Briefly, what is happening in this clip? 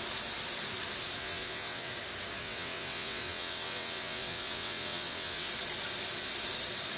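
Kitchen faucet running steadily into a sink basin full of leafy greens, with water splashing from hands rinsing the leaves.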